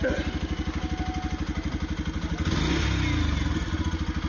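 Yamaha FZ-X motorcycle's single-cylinder engine idling with a steady rapid beat, with a short clack near the start. Almost three seconds in, it is revved once briefly and then drops back to idle.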